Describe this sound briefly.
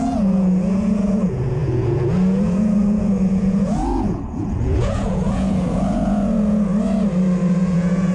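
A 5-inch FPV racing quadcopter's brushless motors and propellers buzz in flight. The pitch keeps rising and dipping with the throttle, with several sharp upward swoops as the pilot punches out.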